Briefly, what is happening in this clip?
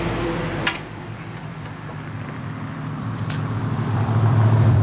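Pressure washer running, its jet spraying the side of a boat hull.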